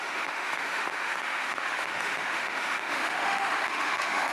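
Audience applauding steadily, a dense rain of many hand claps. Near the end, a few long high-pitched calls sound over the applause.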